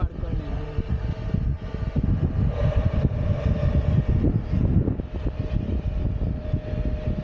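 Wind buffeting an action camera's microphone, a heavy uneven rumble, with a steady held note coming in about two and a half seconds in.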